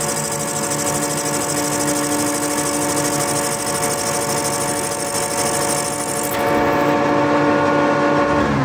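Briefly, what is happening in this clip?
Metal lathe running with a steady multi-tone gear whine.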